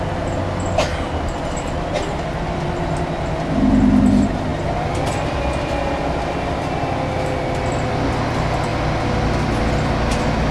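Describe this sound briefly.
Cabin noise inside a Scania K360UA articulated bus on the move: its engine and driveline run steadily, with a drawn-out tone slowly sliding in pitch.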